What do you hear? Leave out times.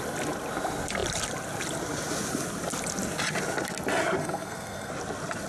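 River water lapping.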